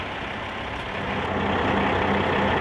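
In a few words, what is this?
truck engine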